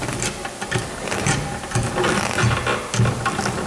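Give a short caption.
Pliers twisting a bundle of copper neutral wires together: faint scratching and small clicks.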